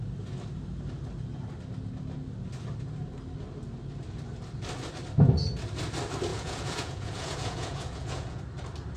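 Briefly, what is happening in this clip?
Loose cement poured from a bucket through a funnel into a bag.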